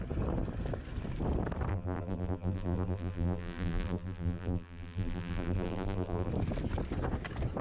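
Mountain bike descending a dirt singletrack at speed: wind buffeting the camera microphone over tyres rolling on the dirt, with frequent short rattles and clicks from the bike. It quiets briefly near the end.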